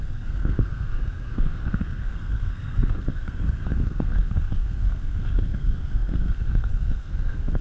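Gusty wind buffeting the camera microphone: an uneven low rumble broken by frequent short thumps.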